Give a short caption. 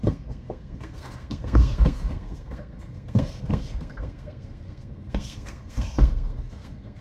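Punches landing on a Century BOB XL freestanding training dummy's rubber torso.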